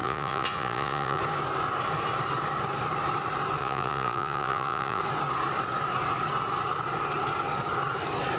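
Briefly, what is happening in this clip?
Waste-oil burner with a forced-air blower firing into a brick-lined steel-drum furnace: a loud, steady rush of flame and blower with a constant hum running through it, the furnace at full melting heat.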